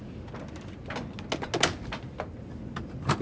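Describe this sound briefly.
Steady airliner cabin hum under a string of small clicks and knocks.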